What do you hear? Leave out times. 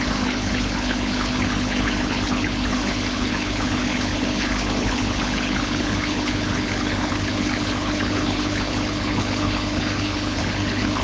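Aquarium water pump and filter running: a steady rush of trickling water over a constant low hum.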